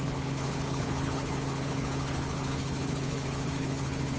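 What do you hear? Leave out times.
Helicopter in flight, heard from on board: a steady, unchanging drone of engine and rotor with a constant low hum.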